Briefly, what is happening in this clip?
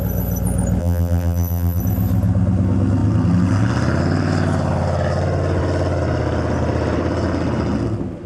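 Hummer H1's V8 engine pulling under load as it climbs dirt slopes off-road.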